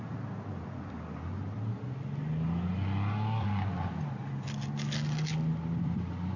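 A motor vehicle's engine hums, its pitch rising about two seconds in and then holding steady. Over it, a hand trowel scrapes in stony clay, with a quick run of sharp clicks of metal on rock about five seconds in.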